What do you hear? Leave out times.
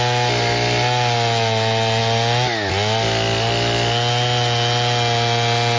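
Stihl 070 chainsaw's single-cylinder two-stroke engine running at high revs under load, ripping lengthwise through a pine log.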